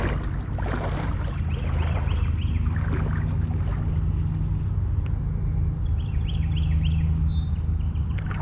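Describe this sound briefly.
Water sloshing and splashing around a wader's legs in a shallow creek, in irregular strokes over a steady low rumble.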